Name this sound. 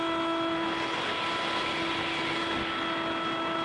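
RC plane motor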